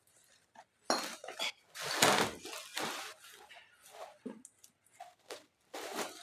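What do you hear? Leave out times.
Hard household objects being handled and sorted: irregular clinks, knocks and clatters.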